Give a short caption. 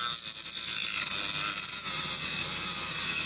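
Dremel rotary tool with a cutoff disc cutting into a polycarbonate V-wheel held in vise grips, to free the bearings inside.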